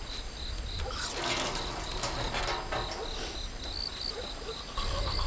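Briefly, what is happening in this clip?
Insects trilling steadily in a high, pulsing tone.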